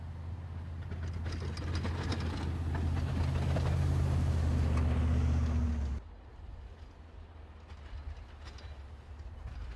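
Ford F-150 pickup's engine running steadily under load as the truck pushes a Boss plow through deep snow, with a hiss of churned snow over the low engine hum, growing louder until it cuts off abruptly about six seconds in. After that, fainter engine and snow noise with a few light clicks.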